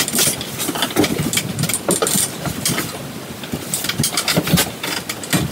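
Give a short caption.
Metal ball pull chains on a ceiling fan's light kit jingling and clicking irregularly as they swing.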